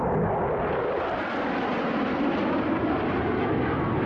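A pair of Mitsubishi F-2 fighter jets flying past overhead, their single F110 turbofan engines giving a loud, steady jet noise.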